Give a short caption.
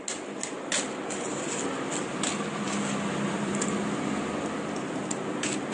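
Sticky fried sweet balls being rolled by hand through granulated sugar in a steel plate: sugar granules scraping and rustling, with many scattered light clicks and taps against the metal. A steady low background hum runs underneath.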